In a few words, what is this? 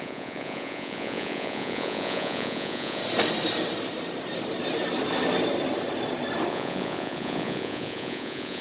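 street traffic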